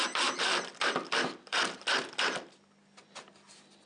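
Cordless drill driving a wood screw into MDF in a quick run of short bursts, about eight, that stop a little over halfway through; a few faint clicks follow.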